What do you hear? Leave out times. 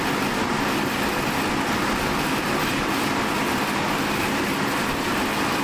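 A large drum fan running steadily: a constant rushing noise with a low hum.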